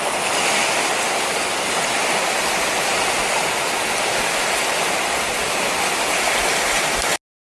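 Floodwater of a river in spate rushing over a rocky bed: a steady, unbroken rush of turbulent water. It cuts off abruptly near the end.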